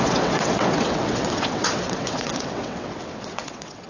Guilhemot, Gabre, France - Rain in forest
Rain in forest with some wind, some drops on the van, Zoom H6
March 2018